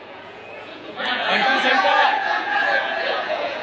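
Crowd chatter: many voices talking over one another, swelling louder about a second in.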